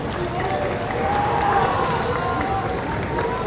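Indistinct voices of several people talking at a distance, with one longer voiced call in the middle, over steady outdoor background noise.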